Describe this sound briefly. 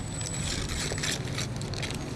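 Paper and foil kebab wrappers crinkling and rustling in bursts as they are unwrapped by hand, over a steady low background rumble.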